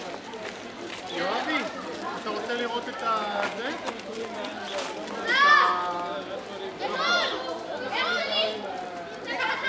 Kiryat Ono, Israel - School back yard, murumur, Hebrew, Purim
11 March, ~00:00